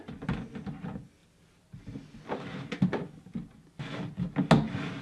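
Hard plastic lid of a large enclosed cat litter box being set onto its pan and handled, with rattles and knocks, then two sharp loud clicks near the end as the lid's side clips are fastened.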